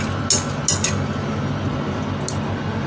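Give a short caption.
Cooking utensils knocking and scraping against a frying pan as food is stirred: a dozen or so irregular light clicks over a steady low hum.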